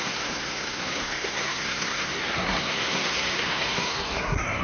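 Steady outdoor background hiss, with one soft low knock near the end.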